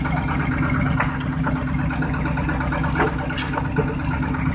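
Fishing boat's engine running steadily at low revs, a low, even hum. A few sharp knocks cut through it, the loudest about a second in, others around three and four seconds.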